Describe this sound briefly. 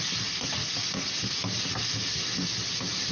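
Sliced onions and carrots sizzling as they are stir-fried over high heat in a non-stick frying pan.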